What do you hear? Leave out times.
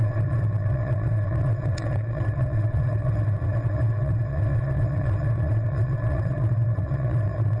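Loud, steady wind rumble buffeting the microphone of a camera riding along on a road bike at race speed.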